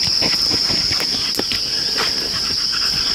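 Steady high-pitched insect chorus, with faint scattered ticks and a single sharp click about one and a half seconds in.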